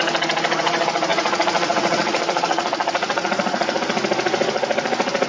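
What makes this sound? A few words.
engine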